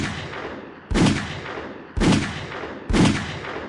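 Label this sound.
pistol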